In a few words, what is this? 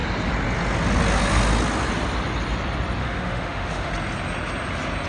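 crow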